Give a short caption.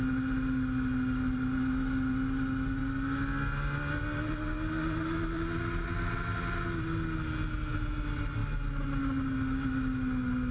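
Suzuki GSX-R750 K1's inline-four engine heard onboard at high revs on a track lap, its pitch rising and falling with the throttle through the corners, over wind rush on the camera.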